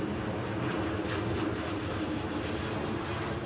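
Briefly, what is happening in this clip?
Twin-engine widebody jet airliners climbing out after takeoff at full thrust, a loud steady jet roar overhead. An engine whine slowly falls in pitch as the aircraft passes.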